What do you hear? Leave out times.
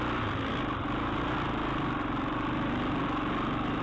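Four-stroke single-cylinder enduro motorcycle engine running while riding, heard loud and close from a camera mounted on the bike.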